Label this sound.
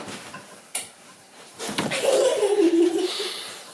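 child laughing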